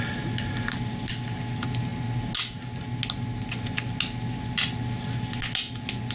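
Irregular sharp clicks and taps of small metal parts as screws and standoffs are pressed out of a Kershaw Blur folding knife's frame and its front plate is worked loose, with the loudest clicks about two and a half seconds in and a close pair about five and a half seconds in.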